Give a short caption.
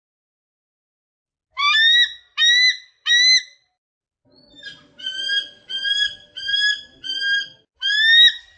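A bald eagle calling in four bouts of rapid, high, slightly rising chirping notes, with silence between the bouts.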